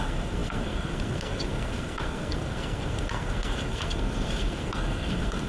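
Pickleball rally: the ball is struck back and forth with paddles, heard as a string of faint, sharp pocks about every half second to a second.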